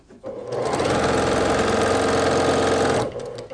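Electric sewing machine stitching a quarter-inch seam through quilt fabric. It starts up just under half a second in, runs at a steady speed, and stops about half a second before the end.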